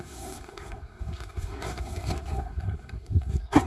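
Plastic-wrapped stall curtain rustling and scraping as it is pushed into a horse truck's side storage locker, over a low rumble, with one sharp knock near the end.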